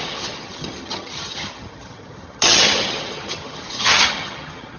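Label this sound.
airsoft pistol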